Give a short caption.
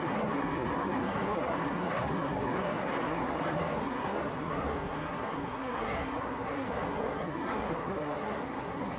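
Inside a Bucharest Metro M2 train car running through a tunnel: the steady rush and rumble of the wheels on the rails and the air around the car, with a couple of faint clicks.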